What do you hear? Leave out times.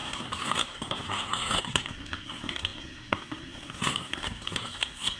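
Paper mailer envelope and the packaging inside it crinkling and rustling as they are handled and opened, with many short sharp crackles and clicks.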